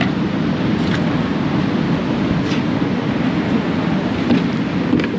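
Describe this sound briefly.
Busy city street traffic.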